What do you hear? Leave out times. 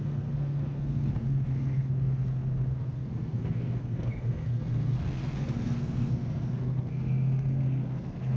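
Pure stock race car engine running hard around an oval, heard from a hood-mounted camera.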